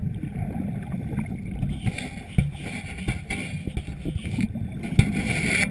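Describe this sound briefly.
Muffled underwater noise recorded by a GoPro inside its waterproof housing: a steady low wash of water with frequent small knocks and clicks as the camera is moved and bumped.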